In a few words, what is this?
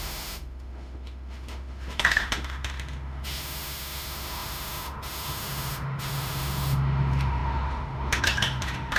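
spray paint can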